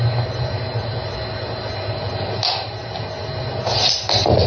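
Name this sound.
cat paws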